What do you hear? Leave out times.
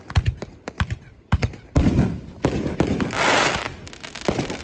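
Fireworks going off.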